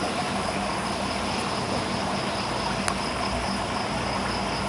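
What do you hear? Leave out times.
Crickets trilling steadily in the background.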